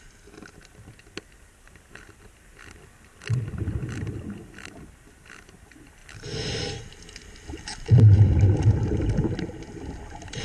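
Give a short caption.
A diver's regulator breathing underwater.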